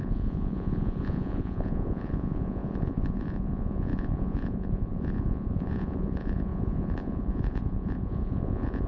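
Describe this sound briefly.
Wind rushing over the microphone of a Garmin VIRB action camera while riding in a bicycle race, with road noise and frequent short clicks and rattles from the bike.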